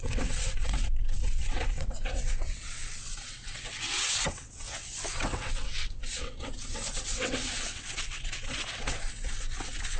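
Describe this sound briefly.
A sheet of paper being folded by hand into a paper airplane: crisp rustling and crinkling as it is handled, with sharp creasing strokes as fingers press and run along the folds on a cutting mat.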